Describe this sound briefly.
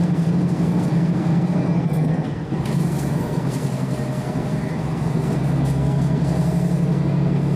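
Inside a KiHa 54 diesel railcar running at speed: the diesel engine drones steadily over wheel-on-rail noise, its note shifting a few times.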